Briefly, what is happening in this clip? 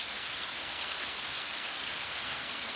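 Heavy rain pouring down in strong wind: a dense, steady hiss of rain.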